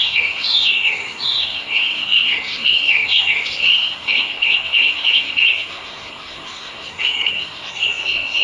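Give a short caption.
Dawn chorus of songbirds.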